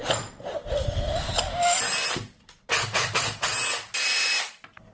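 Power drill-driver running in several short bursts of about half a second each, with a mechanical ratcheting sound.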